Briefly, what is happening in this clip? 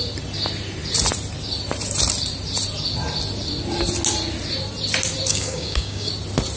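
Balkan green lizard's jaws biting and crunching a centipede: faint scattered clicks and crackles.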